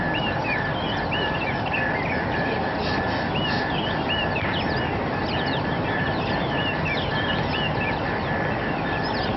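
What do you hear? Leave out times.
Outdoor wild ambience: many small birds chirping in short rising-and-falling calls over a steady hiss.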